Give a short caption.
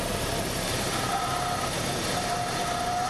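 Cockpit noise of a light single-engine propeller aircraft landing: steady loud engine and airflow noise.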